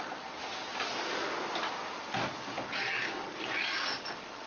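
Small handling sounds: one sharp click nearly two and a half seconds in, then a few short rubbing, scraping sounds.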